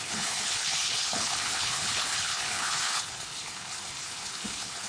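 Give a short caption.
Chopped onions and tomatoes sizzling in hot oil in a nonstick pan as a spatula stirs them.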